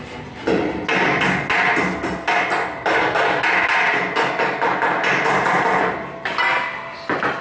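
Hammer blows on metal, struck roughly twice a second. Each strike rings briefly, and the blows start about half a second in.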